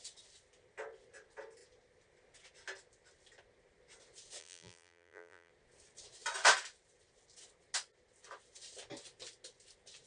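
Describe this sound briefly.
Irregular clicks, taps, scrapes and rustling from handling metal drywall studs and tools against a wall, with several sharper, louder knocks scattered through.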